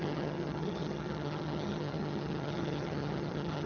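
Steady machine noise: an even rumble with a low hum, and short high hisses about once a second.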